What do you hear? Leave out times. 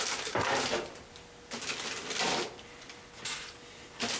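Clear plastic wrapping crinkling and rustling in irregular bursts as it is pulled off a plastic RC truck body shell by hand.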